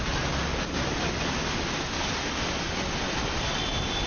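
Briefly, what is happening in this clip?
Steady rushing noise of heavy monsoon rain and floodwater, with vehicles driving through the flooded street.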